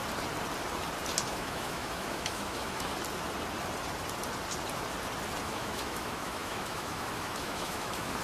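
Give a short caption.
Steady recorded rain, an even hiss of rainfall with scattered sharp drop ticks.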